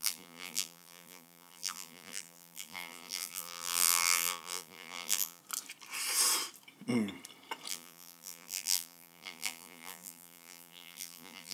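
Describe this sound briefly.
Close-miked chewing and crunching of snow crab.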